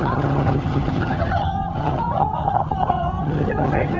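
Dirt bike engine running at road speed under heavy wind noise on the helmet-camera microphone. From about one and a half seconds in, voices talking or laughing over the engine.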